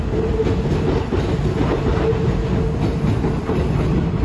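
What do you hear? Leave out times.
Electric commuter train running in over the station's points and crossings, its wheels clattering loudly.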